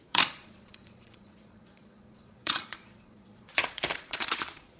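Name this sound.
blender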